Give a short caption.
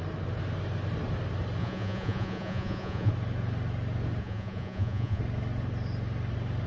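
Golf cart driving steadily along, a constant low rumble of the cart with road noise from its tyres.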